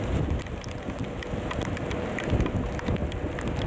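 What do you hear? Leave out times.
Rain falling on a rain-soaked camera microphone: a steady hiss full of crackling drops over a low rumble, dulled by the wet mic.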